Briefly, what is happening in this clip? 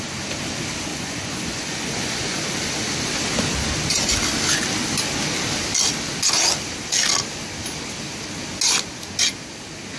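A metal spoon stirs and turns wet marinated beef pieces in a terracotta clay pot.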